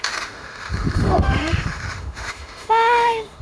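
Speech: a young child counting aloud slowly, one short word at a time, with pauses between the numbers.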